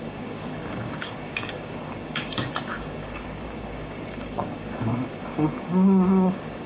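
A man eating tortellini pasta: quiet chewing and mouth sounds, with a few sharp clicks of a metal fork against the bowl. About six seconds in comes a short hummed "mm", the loudest sound.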